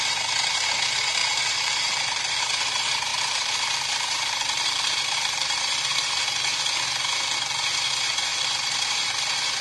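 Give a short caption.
Milling machine running, its small end mill cutting into the steel front sight of an Imbel MD6 pistol slide to make a hole for a fiber-optic insert. A steady mechanical whir with a high, hissing cutting noise that holds level throughout.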